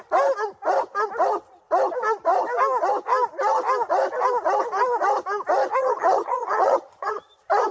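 Hound barking in a fast, steady run of short barks, about four or five a second, while looking up into a tree: the bark of a dog that has treed its quarry. The barking breaks off briefly twice.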